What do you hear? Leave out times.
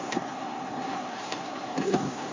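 Kodak 9125c high-volume document scanner feeding and scanning a stack of paper sheets in colour duplex. A steady motor whine runs under a regular rhythm of paper swishes and roller rattles.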